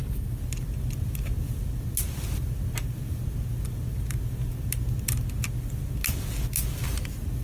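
Plastic building-kit beams and pins being handled and pressed together: a few sharp clicks, a loud one about two seconds in and two close together near the end, with fainter ticks between, over a faint steady low hum.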